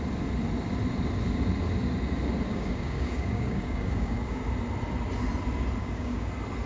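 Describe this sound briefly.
London Underground S8 stock train running on into the tunnel: a steady low rumble of wheels on rail that slowly fades.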